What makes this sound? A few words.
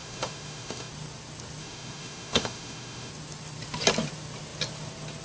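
soldering iron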